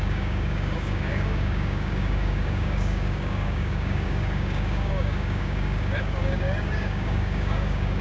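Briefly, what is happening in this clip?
Steady low drone of an idling diesel truck engine, unchanging throughout, with faint voices in the background.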